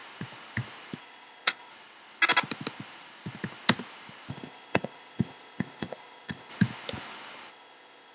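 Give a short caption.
Computer keyboard being typed on: irregular single key clicks and short quick runs of keystrokes, with pauses between them.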